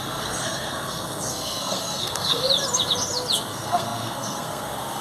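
A flock of small seed-eating birds chirping as they feed on the ground: many short, high chirps that come thickest about halfway through, over a steady background hiss.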